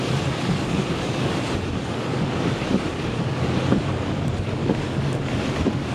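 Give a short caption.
Torrential rain and violent wind in a severe thunderstorm, a dense steady rush with gusts buffeting the microphone.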